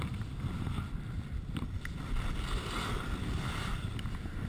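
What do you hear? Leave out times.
Skis carving linked turns on packed snow.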